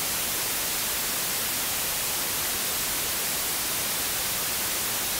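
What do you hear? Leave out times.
Loud, steady static hiss, like white noise, with no speech or other sound coming through.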